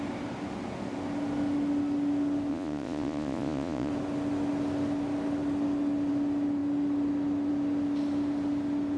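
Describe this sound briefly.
Steady drone of heavy machinery in a steel tube-drawing plant: an electric-drive hum with one strong, even tone.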